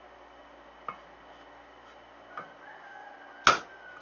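A small hammer striking metal on a workbench: a faint light tap about a second in, another faint one later, then one sharp loud blow near the end, peening a bronze pin to fix a wooden knife handle.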